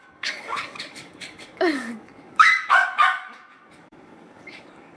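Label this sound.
dog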